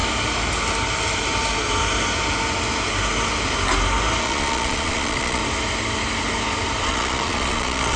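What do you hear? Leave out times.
Vimek 870 forwarder running at a distance, its engine and hydraulic crane working steadily with a thin high whine, plus a few sharp knocks as logs are handled.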